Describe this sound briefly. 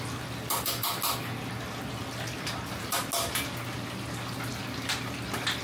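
Karaage chicken pieces frying in a deep fryer, the oil sizzling steadily over a low hum. Several clusters of sharp metallic clicks as steel tongs knock against the fryer and its basket.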